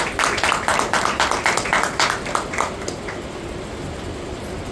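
Light, scattered clapping from a small audience, several claps a second, dying away about two and a half seconds in and leaving faint room noise.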